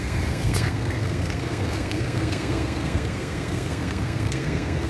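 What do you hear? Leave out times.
Wind rumbling on the microphone over a steady low outdoor street noise.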